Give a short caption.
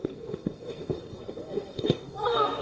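Players shouting during a five-a-side football game, with sharp thuds of the ball being kicked: a few lighter kicks.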